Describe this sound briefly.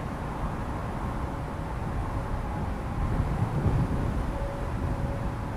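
Twin 70 mm electric ducted fans of a model F-22 jet in flight, a thin steady whine at a distance over wind rumble on the microphone.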